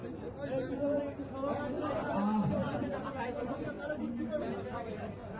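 Crowd chatter: several people talking at once, with one voice coming through louder about two seconds in.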